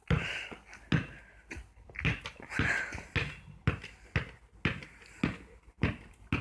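Basketball dribbled on a paved driveway: a steady run of sharp bounces, about two a second.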